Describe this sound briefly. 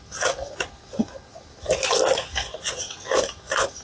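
Paper dollar bills being counted by hand.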